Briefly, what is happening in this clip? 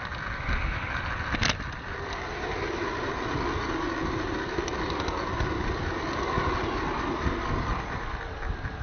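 Bachmann model rail truck running along garden railway track, its small electric motor and gears humming steadily. It is heard from right on top of the truck.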